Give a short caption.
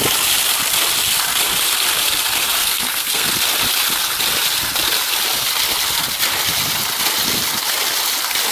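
Water gushing from a plastic pipe onto rocks and running down a small stony stream: a steady rushing splash.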